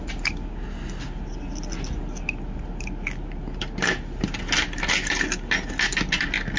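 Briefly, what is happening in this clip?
Small hard tools handled on a tabletop.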